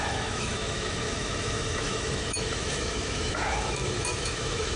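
Chopsticks lifting noodles and wide wonton wrappers in a ceramic bowl, with a few light clinks against the bowl about halfway through and near the end, over a steady low background rumble.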